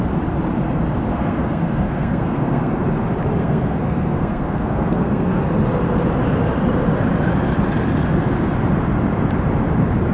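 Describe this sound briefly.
A 228 m cargo ship's hull sliding down the launching ways into the water, making a steady, even rumble with no pauses.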